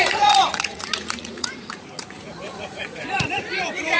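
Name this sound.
children shouting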